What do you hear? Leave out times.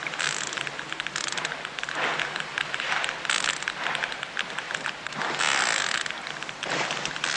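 Hydrophone recording of a baby sperm whale underwater: a constant rapid clicking, its echolocation.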